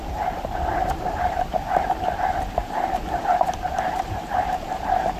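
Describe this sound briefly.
Rain falling on the river and the canoe, with many small scattered drop ticks over a steady patter.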